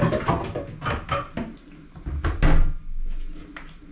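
Kitchen clatter: a run of short knocks and clicks from handling cookware and utensils, with one sharp, louder knock about two and a half seconds in.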